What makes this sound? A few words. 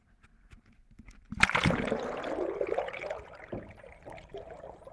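underwater water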